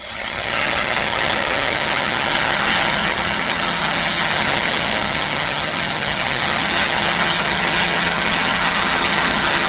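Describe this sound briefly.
Steady noise of heavy machinery in a log yard: a diesel engine idling under a rail-mounted tower crane as it unloads a log truck with its grapple.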